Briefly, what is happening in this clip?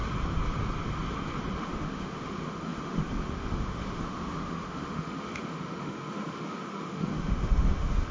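Wind blowing across an action camera's microphone: a steady hiss with low rumbling buffets in gusts.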